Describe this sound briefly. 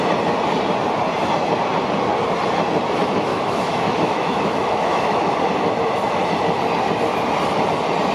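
Express passenger train hauled by a WAP-4 electric locomotive passing close by at speed.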